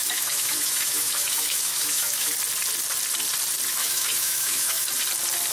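Flour-dredged red-eared slider turtle pieces frying in hot grease in a deep pan: a steady, dense sizzle full of small crackling pops.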